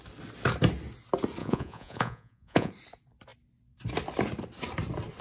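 A dead blow hammer is pulled out of a cardboard shipping box, with cardboard rustling and scraping and several thunks, and a pause of about two seconds in the middle.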